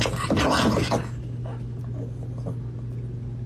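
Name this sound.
dog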